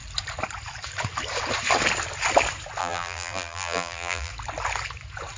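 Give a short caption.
Shallow muddy water splashing and sloshing as a child wades and grabs at fish with his bare hands. The splashes come in irregular bursts.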